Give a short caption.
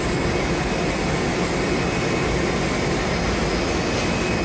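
Steady machine-shop drone from running equipment.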